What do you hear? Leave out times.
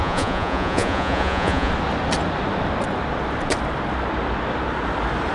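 City street traffic: a steady noise of cars driving past on a road, with scattered light clicks.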